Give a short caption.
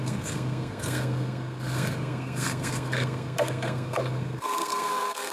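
Scattered clicks and knocks of a plastic bottle and a small paint roller being handled while resin is poured and rolled onto fibreglass over a concrete crack, over a steady low hum.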